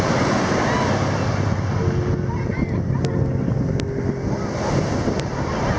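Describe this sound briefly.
Surf breaking and washing up a sand beach, with wind buffeting the microphone; a low steady hum runs underneath.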